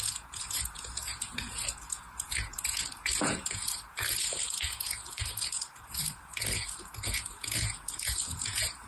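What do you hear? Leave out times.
Bar of soap grated on a small handheld metal grater.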